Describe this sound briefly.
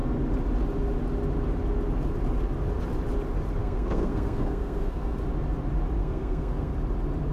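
Car driving along a road, heard from inside the cabin: a steady engine and tyre rumble.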